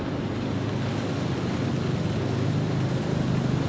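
Fire boat running fast across open water: a steady low engine drone under the rush of water, spray and wind.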